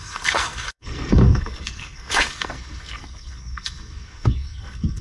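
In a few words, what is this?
knocks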